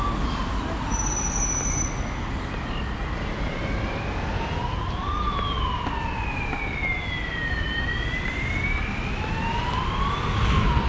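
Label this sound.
siren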